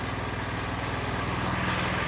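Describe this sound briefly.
Small single-cylinder petrol engine with a GEET fuel processor running steadily.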